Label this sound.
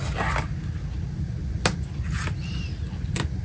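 stickers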